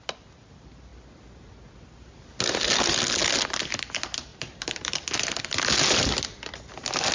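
Clear plastic bags of model-kit sprues crinkling as they are handled and pushed into a cardboard box. The crinkling starts suddenly about two and a half seconds in, after a near-silent stretch, and goes on in irregular bursts.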